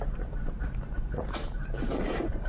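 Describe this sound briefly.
Close-up slurping of saucy spicy instant noodles.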